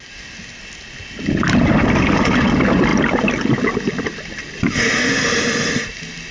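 Scuba diver breathing through a regulator underwater, heard through a GoPro housing: a loud gurgling stream of exhaled bubbles for about three seconds, then a steady hissing inhale about four and a half seconds in.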